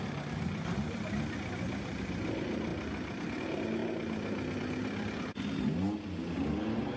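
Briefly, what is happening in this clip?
Modified cars' engines revving and pulling away one after another, their pitch rising and falling. The sound cuts off abruptly between short clips several times.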